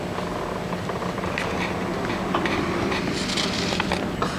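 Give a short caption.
A zipper on a black bag being pulled.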